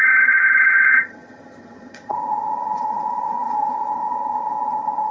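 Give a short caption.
Emergency Alert System tornado warning alert.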